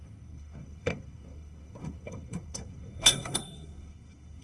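A metal devil's claw being released from a yacht's anchor chain: a few light metallic clicks and ticks, then a sharp metal clank with a brief high ring about three seconds in as the claw comes off the chain.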